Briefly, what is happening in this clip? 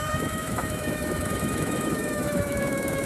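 Electric fishing reel's motor whining steadily as it winds line in, its pitch wavering slightly, over rough wind and water noise.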